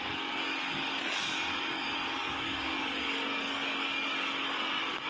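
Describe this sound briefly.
A steady machine whir with a low hum, like a small motor running.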